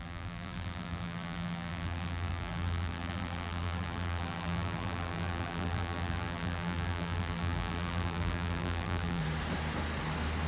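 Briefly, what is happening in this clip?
KiHa 75 series diesel multiple unit pulling out of the station and running past, its diesel engines giving a steady low drone over loud wheel and rail noise. The sound builds.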